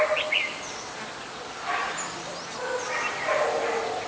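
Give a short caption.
Red-whiskered bulbuls calling: a steady stream of short chirps and warbled, gliding whistles.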